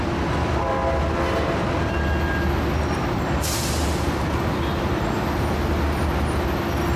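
Diesel locomotives of an approaching work train running, a steady low engine drone, with a short hiss about three and a half seconds in.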